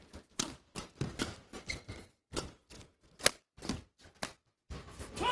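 Badminton doubles rally: rackets striking the shuttlecock in a quick, irregular exchange, two or three hits a second. Near the end comes a louder burst of squealing, likely shoe squeaks on the court.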